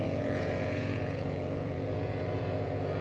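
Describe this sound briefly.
Unlimited-class racing powerboats running flat out, a loud continuous engine drone whose pitch glides and shifts as the boats pass.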